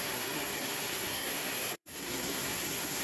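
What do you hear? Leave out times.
Loud, steady running noise of an aluminium can production line: machinery and conveyors moving cans.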